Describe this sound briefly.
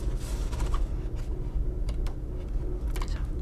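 Pages of a Folio Society hardcover book being turned by hand: several soft paper swishes and rustles, with light ticks from the pages and cover.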